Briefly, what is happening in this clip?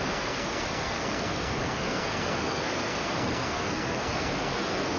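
Model turbine jet engine and rushing air in flight, picked up by a camera mounted on the aircraft: a loud, steady roar.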